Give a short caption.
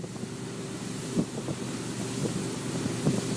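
Motorboat engine running steadily at towing speed, mixed with the rush of the wake and gusty wind buffeting the microphone.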